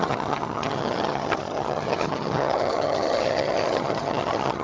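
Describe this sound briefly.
Skateboard wheels rolling over rough pavement and tiles, with several sharp wooden clacks of the board being popped and landing.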